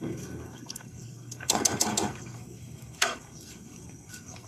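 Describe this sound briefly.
Metal ladle stirring thick mung bean soup in a stainless steel pot.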